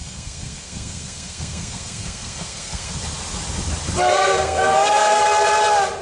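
CT273, a Kawasaki-built C57-type steam locomotive, approaching with a low rumble, then sounding its steam whistle in one long, loud blast starting about three and a half seconds in, its pitch rising slightly soon after it begins.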